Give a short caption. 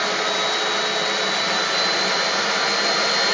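Bare vacuum cleaner motor running at high speed: a steady high whine over the rush of its fan.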